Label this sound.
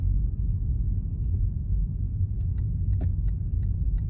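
car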